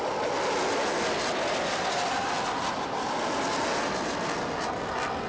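Steady, loud jet noise from an F/A-18 fighter's twin engines running in afterburner through a hard banking turn overhead.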